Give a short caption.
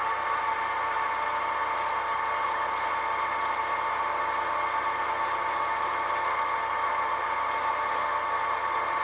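Record CL1 wood lathe running steadily at speed, its motor and headstock giving a steady hum, with a squared teak blank spinning in the chuck. It is a test run before any cutting, to check that the blank spins steadily.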